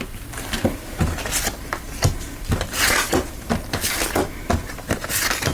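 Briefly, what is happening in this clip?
Oracle cards being drawn from a spread deck and laid down on a table.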